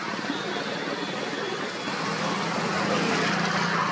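Diesel locomotive running, with a steady low engine hum that comes in and grows louder about two seconds in.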